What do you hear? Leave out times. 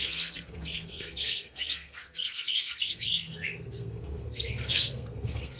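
A flock of budgerigars chattering and warbling together: a dense, continuous stream of quick high chirps and squawks.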